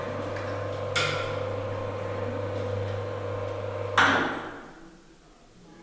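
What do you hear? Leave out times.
A steady electric hum.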